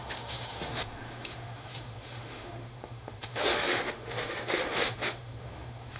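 A top bun being set on a stacked hamburger and a wooden skewer pushed down through it: a few light taps at first, then two short bursts of crisp rustling scrapes a little past halfway as the skewer goes through the layers and the bun is pressed down.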